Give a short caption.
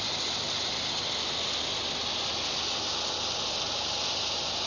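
Tractor-driven wheat thresher running steadily as wheat straw is fed in: the New Holland Ghazi tractor's engine drone under the whirring hiss of the threshing drum and blower.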